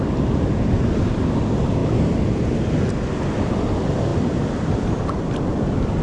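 Loud, steady rush of ocean surf mixed with wind buffeting the microphone.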